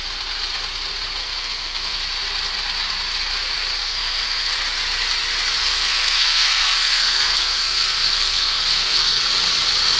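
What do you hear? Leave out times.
Model freight train running along the layout track, the wheels and cars making a steady rolling hiss that grows louder.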